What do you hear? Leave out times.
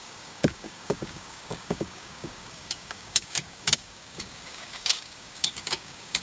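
Black perforated metal camp-table panels being handled and fitted together.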